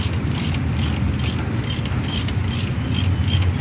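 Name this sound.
ratchet wrench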